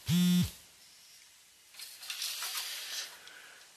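A short hummed 'mm' from a straining voice. A moment later comes a faint scraping and rubbing as the graphics card's metal bracket is worked against the steel PC case's slot opening.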